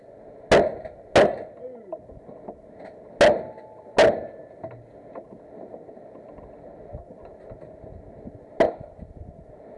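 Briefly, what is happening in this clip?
A string of gunshots fired at steel targets, with the ring of struck steel after several of them.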